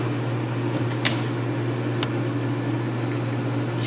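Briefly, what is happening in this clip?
Steady mechanical hum of café appliances and ventilation, with a few faint clicks and knocks of things being handled.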